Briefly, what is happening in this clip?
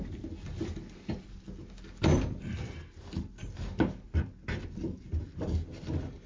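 Irregular light knocks and clicks of copper pipe and fittings being handled and worked into a shower valve inside a wall opening.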